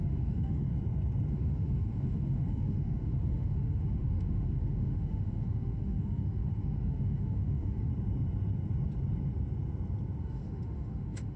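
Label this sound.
airplane cabin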